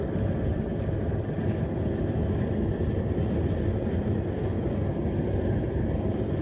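Homemade propane foundry's gas burner roaring steadily as it fires into the lidded furnace, heating the crucible of aluminium.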